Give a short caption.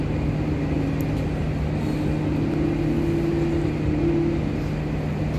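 Cabin noise of an MI09 RER A double-deck electric train running between stations: a steady rumble with a constant low hum and faint tones that shift in pitch.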